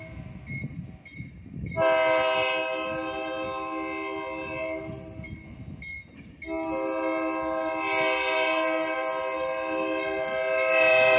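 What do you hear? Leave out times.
Diesel freight locomotive's air horn sounding four long blasts as it approaches a grade crossing, the last blast the loudest as the train nears. Between blasts the locomotive's diesel engine rumbles low.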